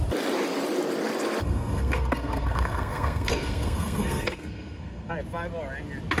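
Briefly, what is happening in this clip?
Skateboard on asphalt and a concrete curb: wheels rolling, metal trucks grinding along the curb edge on 5-0 grind attempts, and repeated sharp clacks of the board striking the ground.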